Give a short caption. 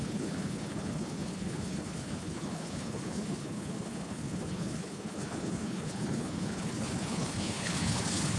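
Ocean surf breaking on rocks.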